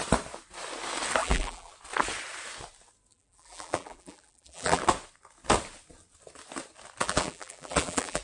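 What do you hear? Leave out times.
Plastic bubble wrap crinkling and tearing as it is slit with a knife and pulled apart by hand, in irregular bursts of crackling with sharp clicks.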